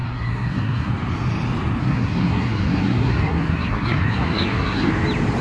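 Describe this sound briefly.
Small birds chirping over a steady background of city traffic.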